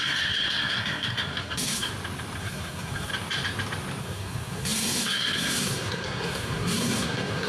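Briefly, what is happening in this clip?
Small ride-on live-steam locomotives running on a miniature railway track, with rapid, even exhaust beats and rail clatter.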